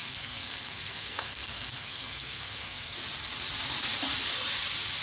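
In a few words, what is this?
frying food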